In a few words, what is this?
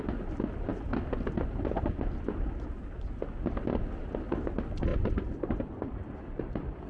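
fireworks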